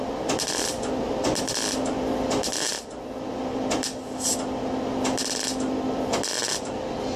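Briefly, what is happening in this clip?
MIG welder arc crackling as thin-gauge auto body sheet steel is welded to plug a hole.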